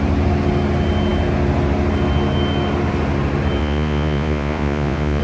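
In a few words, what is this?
reversing alarm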